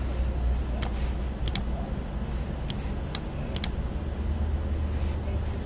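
Computer mouse clicking at scattered intervals, some clicks in quick pairs, as the view is stepped through a 3D model in a web browser, over a faint low hum.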